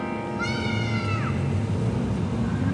The bells of the Sint-Servaasbasiliek, the cathedral of Maastricht.
Maastricht, Netherlands, 20 October 2018